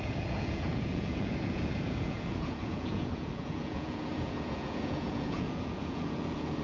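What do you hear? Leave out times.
Kawasaki Ninja H2 SX's supercharged inline-four engine running as the motorcycle is ridden at low road speed, over a steady rush of road and wind noise.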